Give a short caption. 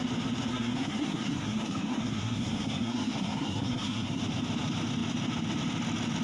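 Bharat combine harvester running steadily while it cuts rice paddy: diesel engine plus threshing machinery.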